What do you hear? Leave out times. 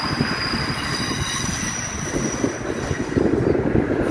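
Passenger train running over the tracks and points, its wheels squealing in thin, steady high tones that come and go over the rumble of wheels on rail.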